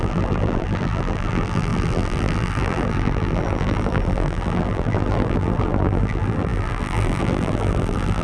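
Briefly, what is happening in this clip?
Wind rushing over the microphone of a camera mounted on a road bike at racing speed, a loud, steady roar of wind noise with no let-up.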